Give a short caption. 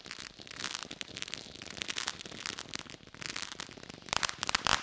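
Crystal Geyser firework fountain spraying crackling stars.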